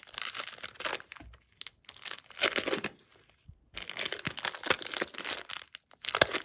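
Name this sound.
slime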